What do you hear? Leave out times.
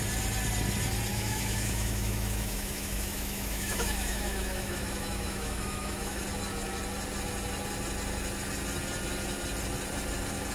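Winch running under load.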